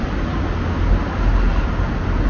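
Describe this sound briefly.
Steady street traffic noise.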